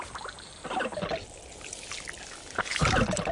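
Giant Gippsland earthworms gurgling and squelching as they move along their water-filled burrows underground. The gurgles are irregular, with a louder, deeper one about three seconds in.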